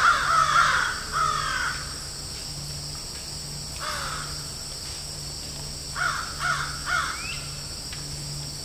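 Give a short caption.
Harsh, rapid caw-like animal calls in about five bursts.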